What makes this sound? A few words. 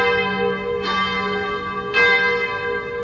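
church bell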